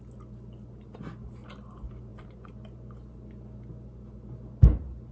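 A man chewing a mouthful of rotisserie-cooked gar fish, with faint soft mouth sounds and small clicks. A single sharp thump a little before the end.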